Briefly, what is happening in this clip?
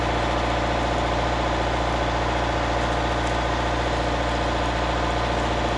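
A yacht's engine running steadily, a constant hum heard from inside the cabin.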